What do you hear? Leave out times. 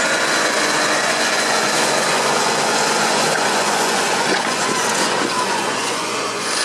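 Case IH Puma 225 CVX tractor's six-cylinder diesel engine running steadily under load while pulling a six-furrow plough on rubber tracks.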